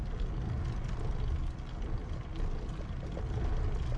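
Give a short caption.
Steady low rumble of road noise.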